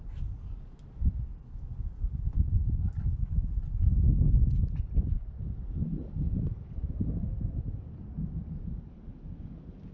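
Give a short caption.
Liquid trickling and dripping: CLR calcium, lime and rust cleaner poured through a funnel into a clogged heater core, draining out a clear hose into a plastic bucket.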